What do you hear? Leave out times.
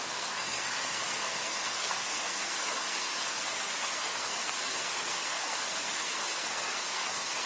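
Running water of a stream, a steady, even rush that does not change.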